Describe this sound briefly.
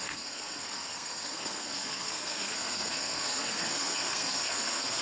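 Steady, high-pitched insect buzzing with frequent short bird chirps, an outdoor ambience among wet vegetation.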